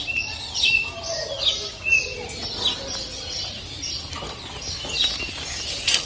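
Small birds chirping, with many short, quickly falling chirps repeating throughout over a steady low background noise.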